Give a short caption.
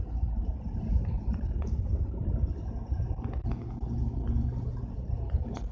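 Inside a moving 2008 Mercedes-Benz city bus: a steady low drone of engine and road noise, with light clicks and rattles throughout.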